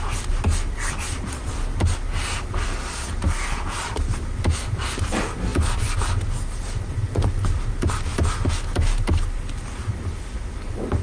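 Stylus scratching and tapping on a graphics tablet while sketching: faint, irregular pen strokes with small clicks.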